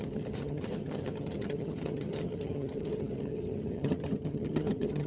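Cabin noise of an Airbus A320-family airliner on its landing rollout: a steady rumble of the engines and the wheels on the runway. A steady whine sets in about one and a half seconds in, and a few knocks and rattles come near the end as the jet slows.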